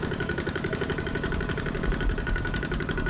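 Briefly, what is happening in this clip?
Single-cylinder diesel engine of a two-wheel walking tractor chugging with a rapid, steady knock while it pulls a loaded trailer through deep mud.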